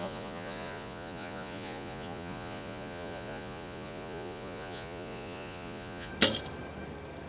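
Hoyt Velos recurve bow shooting an arrow: a light click, then a sharp snap of the bowstring at release. About a second later comes a short, sharp crack of the arrow striking the target.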